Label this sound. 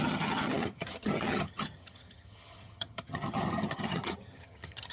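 box cutter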